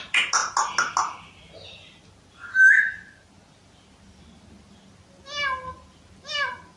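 African grey parrot calling: a quick run of about eight short chattering notes, a single loud high whistle about two and a half seconds in, then two short pitched calls near the end.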